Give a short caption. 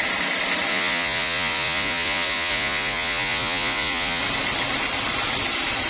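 Band sawmill blade cutting lengthwise through a teak log, the saw and its drive running steadily with a constant high-pitched whine over the machine's hum.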